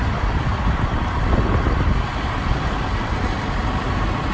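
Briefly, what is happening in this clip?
Heavy diesel engines of a mobile crane and a semi-truck running steadily while the crane carries a steel truss.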